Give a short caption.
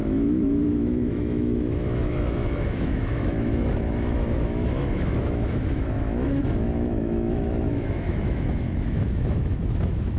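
2016 Yamaha YZ450F's 450cc single-cylinder four-stroke engine running under way on a dirt trail, its pitch rising and falling as the throttle opens and closes, over a steady rushing noise.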